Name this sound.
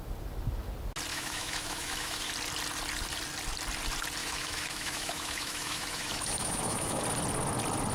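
water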